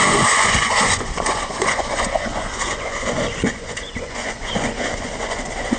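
Feed poured from a plastic jug into a plastic tub in a short rush, then steers eating from the tub: muzzles nosing through the feed, with scattered knocks against the tub.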